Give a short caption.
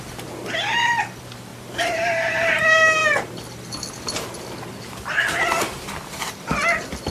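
Cat meowing several times in drawn-out calls.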